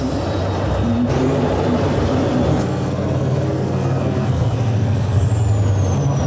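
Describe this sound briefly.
Tatra 815 6x6 trial truck's diesel engine running under load as the truck crawls up a steep dirt slope, with a high whistle that climbs quickly and slowly falls away several times over the engine.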